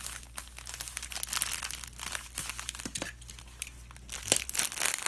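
Plastic poly mailer crinkling and rustling as it is handled, with a run of louder sharp crackles near the end.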